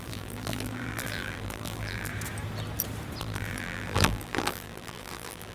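Crows cawing several times over a quiet background, with a dull thump a little past three and a half seconds in and a smaller knock just after it.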